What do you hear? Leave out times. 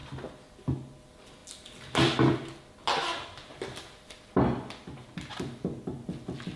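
Food containers being covered and handled.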